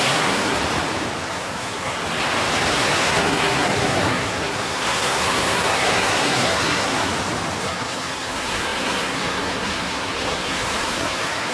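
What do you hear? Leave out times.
Ocean surf breaking and washing over the shore.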